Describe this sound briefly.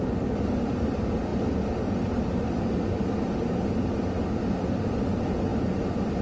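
Steady rumble of a parked vehicle's idling engine, heard from inside its cab.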